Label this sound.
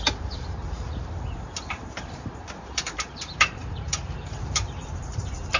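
hand tools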